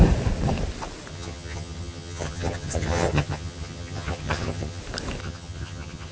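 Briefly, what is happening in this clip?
A raccoon chewing food close to the microphone: irregular wet crunches and bites, with a few louder, noisier bursts.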